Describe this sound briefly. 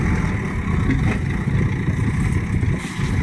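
JCB 3DX backhoe loader's diesel engine running continuously as the machine digs into a soil pile and lifts its front loader bucket.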